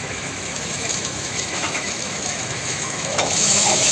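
Chopped onion and capsicum sizzling in a hot wok over a gas burner. About three and a half seconds in, the sizzle grows louder as a metal ladle starts stirring and scraping the wok.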